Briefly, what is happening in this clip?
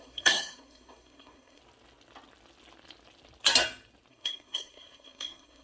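Metal clinking and knocking against a stainless steel pan, about a dozen short strikes, several with a brief high ring.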